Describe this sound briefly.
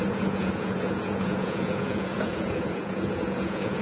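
Diesel train locomotive engine running with a steady hum.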